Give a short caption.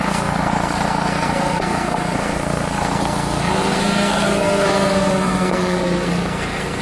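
Large electric RC plane, a Seagull Decathlon 122" with a Scorpion outrunner motor turning a 28x13 propeller, droning in flight overhead, its pitch rising and falling a few times, over a steady low rumble.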